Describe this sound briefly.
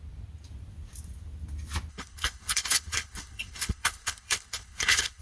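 A deck of astrology cards being shuffled by hand. It starts quietly.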